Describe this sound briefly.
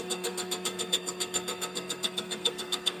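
Metal lathe running.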